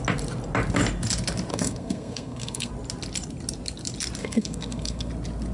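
Costume jewelry being handled: a necklace's beads and chain clinking and ticking in irregular light clicks as it is turned over in the hands.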